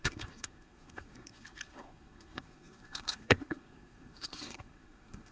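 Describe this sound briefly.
Small steel parts of a stainless-steel mini crossbow clicking and tapping as they are handled and fitted together: the bow limb and wire string going onto the metal tube. Light, scattered clicks.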